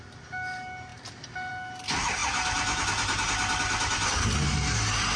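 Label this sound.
diesel engine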